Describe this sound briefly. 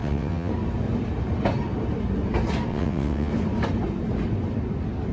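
Shatabdi Express passenger coaches rolling out of the station at low speed.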